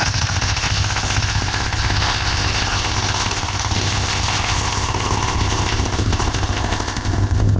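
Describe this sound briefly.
Single-cylinder diesel engine of a Kubota two-wheel walking tractor running with a rapid, steady knocking beat as it pulls a trailer across the field, growing louder as it comes near.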